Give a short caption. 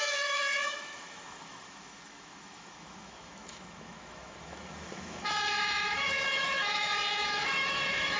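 German two-tone fire service siren (Martinshorn) on a fire brigade vehicle answering a call, alternating steadily between its two pitches.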